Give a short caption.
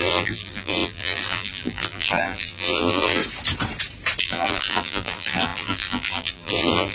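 Close-miked eating sounds: slurping cup noodles and wet chewing and mouth smacks, in quick irregular bursts.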